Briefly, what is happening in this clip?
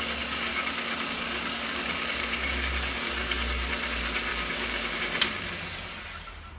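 Half-horsepower belt sander/grinder running with a steady whir and hum.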